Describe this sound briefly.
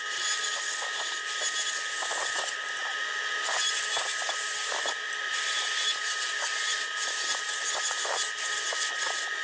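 A die grinder with a long-shank burr running at a high, steady whine as it grinds out a port in a cast-iron Lincoln V12 flathead engine block, porting and gasket-matching. The whine dips briefly a few times as the burr is eased off the metal.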